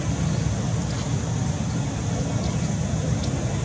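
Steady low rumble with a hiss over it, and a few faint light ticks.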